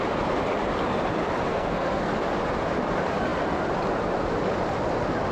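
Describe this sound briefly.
Ocean surf washing onto the beach in a steady rush.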